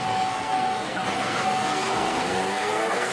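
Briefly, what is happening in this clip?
KAI CC 206 diesel-electric locomotive passing close by.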